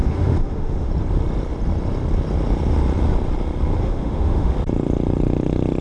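Vitacci Bashan BSR Raven 250 motorcycle running under heavy wind rumble on the microphone; about four and a half seconds in, a steady engine hum with several pitches comes in.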